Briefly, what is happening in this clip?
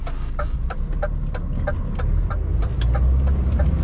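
DAF truck's diesel engine and road noise rumbling steadily inside the cab.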